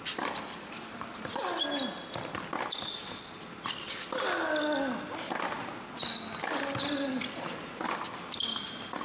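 Tennis rally: racket strokes on the ball about once a second, alternating between the two players, with loud falling grunts from a player on several shots and sneakers squeaking on the hard court.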